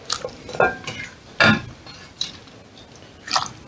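A few short, faint clicks and scrapes of a serving utensil against the pot and bowl as cooked beans are dished up, the loudest about one and a half seconds in.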